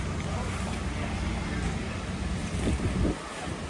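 Wind buffeting the microphone, a rough low rumble that drops away suddenly a little after three seconds in.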